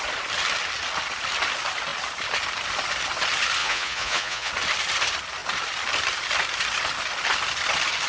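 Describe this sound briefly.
Steady rush of wind and running noise from a moving passenger train, heard at an open carriage window.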